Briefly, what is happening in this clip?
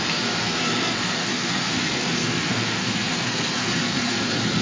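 A machine running steadily: a constant drone with an even hiss over it.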